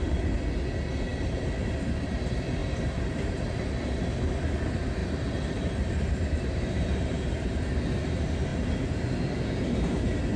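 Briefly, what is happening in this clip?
Tank cars of a CSX freight train rolling past at speed: a steady, loud rumble of steel wheels on the rails with continuous wheel clatter, unbroken throughout.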